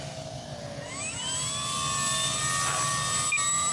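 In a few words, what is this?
RC plane motor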